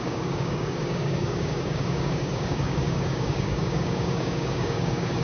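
A seed treater running steadily, with its motors, conveyor and tumbling drum giving a constant low mechanical drone as wheat seed is treated and tumbled.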